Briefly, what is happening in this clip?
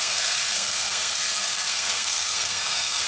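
Okra and onion masala sizzling steadily in hot oil in a pan, the last of the tamarind water just added cooking off in it.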